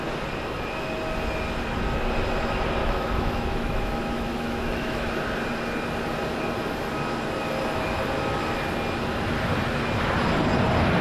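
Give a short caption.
Airbus A330-200 airliner with Rolls-Royce Trent 700 engines landing: a steady engine hum with a faint whine on approach.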